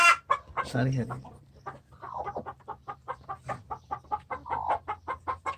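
Village hens clucking: a loud squawk at the start, then a quick, even run of short clucks, about five a second.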